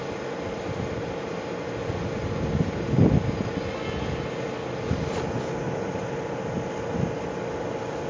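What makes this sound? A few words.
background noise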